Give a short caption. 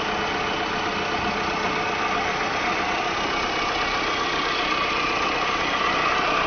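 Tata Safari's diesel engine idling steadily with the accessory drive belt removed, free of the bearing noise: with the belt off the noise is gone, which points to the alternator's clutch pulley as its source.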